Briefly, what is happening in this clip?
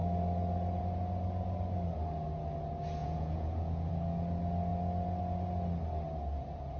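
Cabin sound of a NABI 42-BRT transit bus under way.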